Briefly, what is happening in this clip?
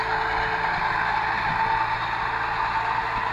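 NH Dabang 85 diesel tractor working a disc harrow, its engine running steadily under load, with a steady high whine over the drone.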